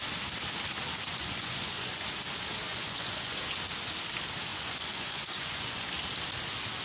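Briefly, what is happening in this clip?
Steady rain falling, with many small ticks of individual drops.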